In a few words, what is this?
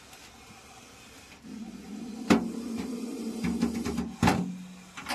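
metal trunk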